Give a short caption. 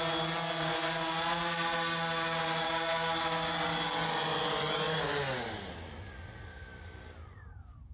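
DJI Phantom 3 Standard quadcopter flying with its stock plastic propellers, the motors and props giving a steady whine of several tones that grows slightly louder.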